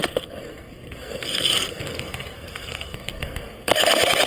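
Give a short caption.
Airsoft light machine gun firing full-auto.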